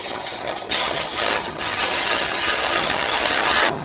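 Steady hissing with short scratchy strokes from hand work at a workbench, cutting off abruptly near the end.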